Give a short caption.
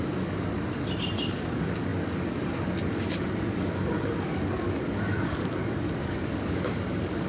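Steady low rumbling background noise with faint scattered clicks and a few faint brief high chirps.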